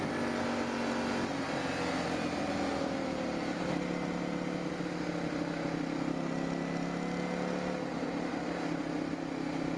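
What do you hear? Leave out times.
Motorcycle engine heard from the rider's onboard camera, its pitch dropping and climbing several times as the throttle and gears change, under a steady rush of wind noise.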